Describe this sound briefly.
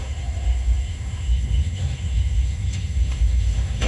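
Metal spoons clicking and scraping against ceramic rice bowls at scattered moments, over a steady low rumble.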